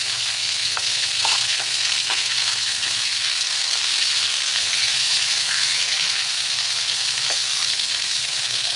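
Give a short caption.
Coiled pieces of snake frying in hot oil in a steel wok: a steady sizzle.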